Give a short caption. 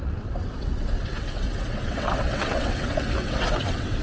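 Steady low outdoor rumble.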